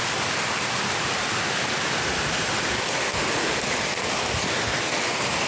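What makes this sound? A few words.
creek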